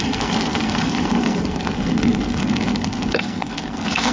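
Small campfire of split kindling crackling faintly over a steady low rushing noise, with a sharp wooden knock a little over three seconds in and a lighter tick near the end as the kindling is handled.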